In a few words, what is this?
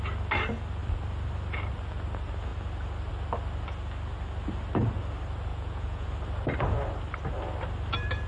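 siren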